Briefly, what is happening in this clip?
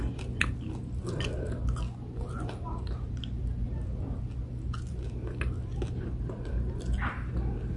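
Close-miked chewing of crunchy breaded shrimp: a quiet, continuous run of small crunches and wet mouth clicks.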